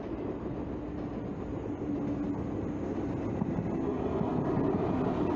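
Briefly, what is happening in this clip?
A TGV Atlantique high-speed train approaches and runs past, its rolling noise growing steadily louder as the cars go by.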